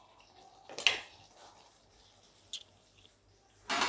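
A wooden spatula knocks once against a metal kadai about a second in, with a lighter tap later. Near the end comes a loud, noisy clatter of kitchenware being handled.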